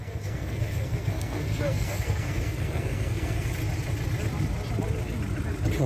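A car engine idling steadily close by, an even low rumble, with faint voices in the background.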